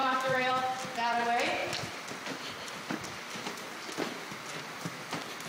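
Hooves of a Percheron draft horse walking on soft dirt arena footing: dull, irregular thuds about twice a second, plain from about one and a half seconds in.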